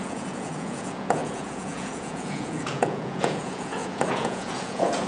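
Writing by hand: a pen or marker scratching steadily across the writing surface, with a few light taps between strokes.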